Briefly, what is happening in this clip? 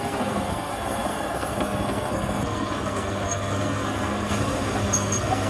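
Caterpillar D6R XL bulldozer's diesel engine running steadily under load as the dozer pushes soil with its blade, growing gradually louder as it comes closer.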